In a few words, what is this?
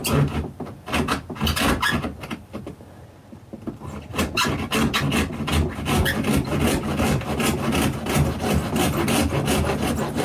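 knife sawing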